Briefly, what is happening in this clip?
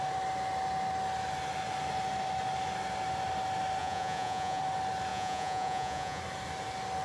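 Handheld hair dryer running steadily: a rush of air with one steady whine.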